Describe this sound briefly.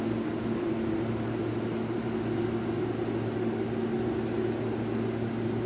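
Steady electrical and ventilation hum of an M subway train standing at the platform.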